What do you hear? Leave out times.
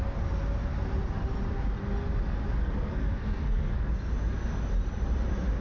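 A tram passing along the street below amid steady traffic noise.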